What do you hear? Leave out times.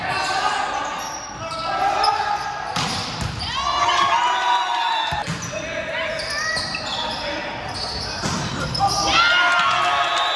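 Indoor volleyball play: players' voices calling and shouting, with the sharp smacks of the ball being hit and striking the floor, echoing in a large gym.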